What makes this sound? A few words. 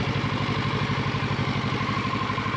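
motorcycle engine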